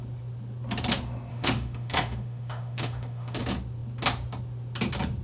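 Detented rotary switches on a bench voltage source clicking step by step as the output is dialled down from 1.999 V to 1 V for a calibration check. There are about a dozen separate clicks, some in quick pairs, roughly every half second.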